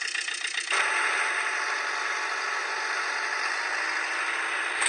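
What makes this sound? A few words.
engine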